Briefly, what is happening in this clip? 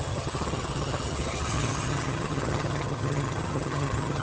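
Royal Enfield Continental GT single-cylinder motorcycle engines idling side by side at a standstill in heavy rain.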